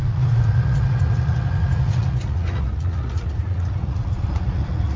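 Semi-truck diesel engine running steadily with a low drone; its note drops to a lower pitch about two seconds in.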